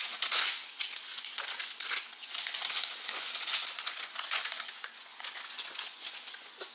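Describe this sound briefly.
A sheet of paper rustling and crinkling as it is folded by hand, in many irregular crackles.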